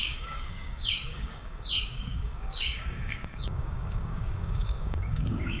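A bird calling, five short high notes that each fall in pitch, about one a second, stopping about four seconds in, over a steady low background hum.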